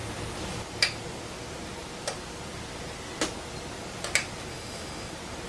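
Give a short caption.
A handful of light, irregularly spaced clicks and taps over a steady low room hum.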